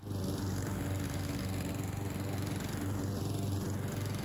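Husqvarna HU700H walk-behind lawn mower's engine running steadily as it cuts a strip of tall, thick grass at its lowest height setting.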